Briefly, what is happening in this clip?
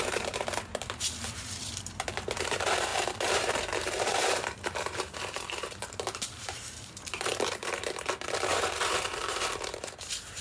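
Crushed mirror glass scattered by hand onto a canvas.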